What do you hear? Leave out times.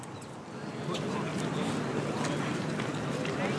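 Outdoor city ambience recorded on a stereo microphone pair.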